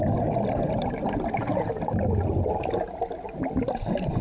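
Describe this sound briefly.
Muffled underwater bubbling and rushing of air escaping from surface-supplied diving helmets, rising and falling in uneven surges.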